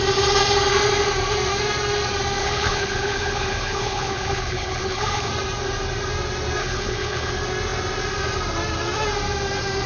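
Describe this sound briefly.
Parrot Bebop quadcopter's motors and propellers whining steadily as it hovers and comes in to land.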